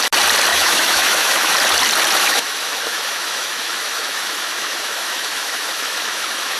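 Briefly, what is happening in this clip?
Shallow stream flowing over rocks: a steady rush of water, its loudness stepping abruptly up or down several times.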